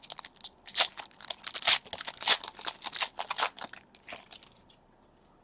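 Foil wrapper of a trading card pack being torn open and crinkled by hand: a dense run of sharp crackles and rustles that stops about five seconds in.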